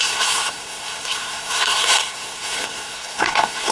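Sterile wound-dressing packets rustling faintly as they are handled, with a brief crinkle about two seconds in and two quick clicks near the end.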